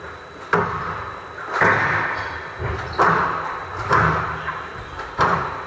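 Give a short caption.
Squash rally.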